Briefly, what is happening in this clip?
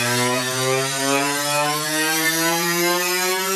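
MIDI playback of a dense run of notes climbing the keyboard so quickly that it sounds like one continuous tone rising steadily in pitch, nearly three octaves.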